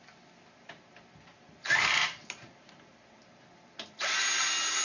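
Power drill running steadily for about a second and a half near the end while a projection TV is taken apart. A brief loud burst about two seconds in, with light clicks and knocks of handling before it.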